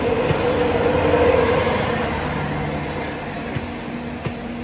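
Train passing on the next track: a steady diesel locomotive hum and rolling noise that swells about one and a half seconds in and then slowly eases, with a few scattered sharp clicks.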